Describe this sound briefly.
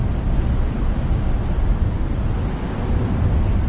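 Steady city traffic noise under an elevated expressway: a continuous low rumble from vehicles on the road deck overhead and the streets below, with no single vehicle standing out.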